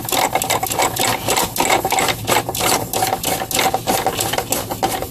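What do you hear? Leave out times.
Screwdriver turning screws into a steam humidifier's water valve assembly.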